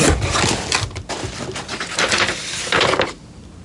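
Cardboard box and paper packaging being handled, rustling and crinkling with short crackles as the box is unpacked, stopping about three seconds in.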